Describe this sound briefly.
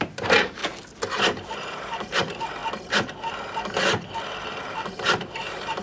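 Rotary-dial desk telephone being dialled.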